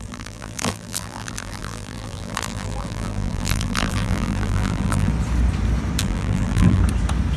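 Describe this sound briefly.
Hand-handling of a car's plastic taillight assembly: scattered sharp plastic clicks and knocks.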